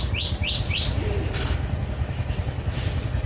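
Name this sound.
bird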